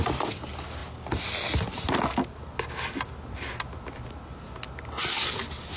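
Close handling noise on a phone: scattered rubbing, clicks and taps. A strong knock comes about two seconds in, and two short hissing bursts come just before it and again about five seconds in.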